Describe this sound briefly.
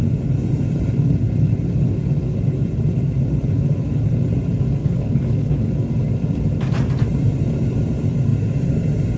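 Gas burner of a home-made foundry furnace running with a steady low roar.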